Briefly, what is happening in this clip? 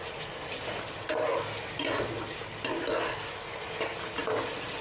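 A spatula stirs and scrapes raw chicken pieces through a sizzling tomato-and-spice masala in a non-stick pot. Irregular scraping strokes sound over a steady frying sizzle as the meat is fried down (kosha) in the masala.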